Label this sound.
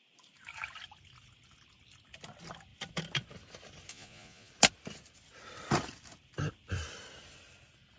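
plastic packet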